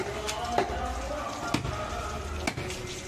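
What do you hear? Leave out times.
Butchering goat meat: irregular sharp knocks and clicks of the blade on meat and bone, over faint background voices and a low hum.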